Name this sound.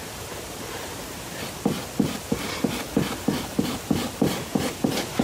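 paste applicator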